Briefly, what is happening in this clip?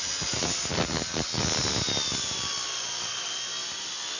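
Angle grinder cutting through a steel beam: a steady, loud grinding whine whose pitch slowly sinks and rises as the disc bites.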